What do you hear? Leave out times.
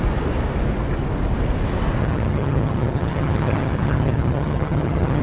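Calm sea water washing gently at a rocky shoreline, a steady, even wash with a low rumble of wind on the microphone.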